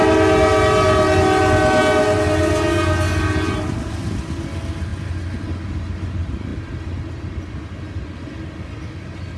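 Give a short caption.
Norfolk Southern diesel freight locomotive's multi-chime air horn sounding two long blasts.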